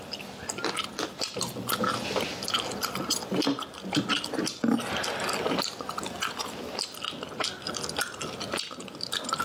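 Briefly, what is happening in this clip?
Close-miked mouth sounds of a person chewing crunchy food.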